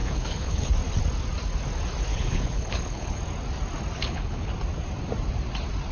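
Outdoor field ambience: a steady low rumble and a thin, steady high insect drone, with a few faint scrapes of a steel hoe blade drawn through loose, dry soil.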